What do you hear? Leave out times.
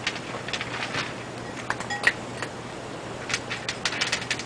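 Cats eating together from one dish: a run of quick, irregular clicks and smacks of chewing and licking.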